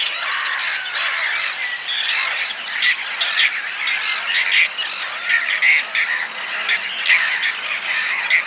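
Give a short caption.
Whiskered terns calling in the breeding season.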